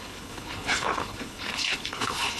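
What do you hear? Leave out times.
Pages of a hardcover album photobook being turned by hand: paper swishes and rustles in a few separate clusters, with quiet stretches between.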